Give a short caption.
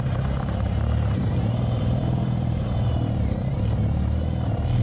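DeWalt cordless drill driving a hole saw through the house's siding and wall.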